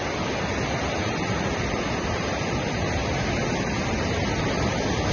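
Steady rush of Pacific surf breaking and washing up a sandy beach.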